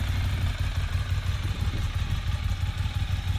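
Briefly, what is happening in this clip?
2012 Ducati 848 Evo's 849 cc Testastretta L-twin idling steadily, with a low, even pulsing beat.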